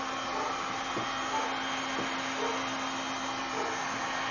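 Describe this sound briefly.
Electric heat gun running steadily as it is played over wet epoxy resin: an even blowing hiss with a constant hum.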